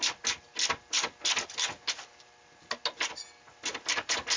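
Socket ratchet clicking in quick runs, about four to five clicks a second with a short pause a little past halfway, as the upper shock-absorber mounting nuts are loosened.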